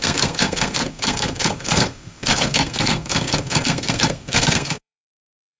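Typewriter keys struck in quick succession, several clicks a second, with a short pause about halfway, stopping a little after four and a half seconds in.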